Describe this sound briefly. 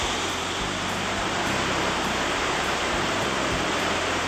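Fast-flowing river rushing over rocks in white-water rapids, a loud, steady rush of water.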